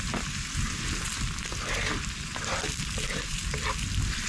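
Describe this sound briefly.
Food sizzling in hot oil in a pan over an open wood fire.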